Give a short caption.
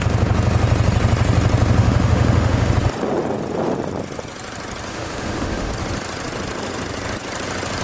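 1935 Morgan three-wheeler's engine running as the car drives along, heard from the open cockpit.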